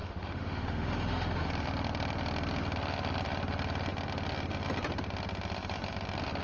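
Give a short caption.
Kawasaki Prairie 360 ATV's single-cylinder four-stroke engine running under load while pushing snow with a front plow blade. Its pitch and level rise and fall with the throttle.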